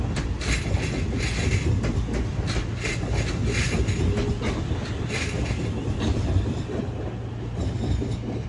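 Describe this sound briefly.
Four-coach Class 450 Desiro electric multiple unit running past close by, its wheels clicking repeatedly over rail joints and points over a steady low hum.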